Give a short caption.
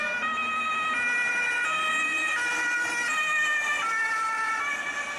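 Emergency vehicle's German two-tone siren (Martinhorn) alternating between a high and a low note, growing somewhat louder toward the latter half as the vehicle approaches, over road traffic noise.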